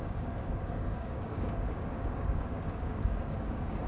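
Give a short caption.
Steady low rumble of open-air noise on a small boat at sea, with no distinct knocks or calls.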